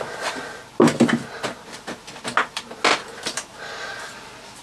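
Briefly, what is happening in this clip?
Irregular sharp clicks and knocks of hard plastic as a screwdriver prises and levers at the clipped-together housing of a Miele S2111 vacuum cleaner.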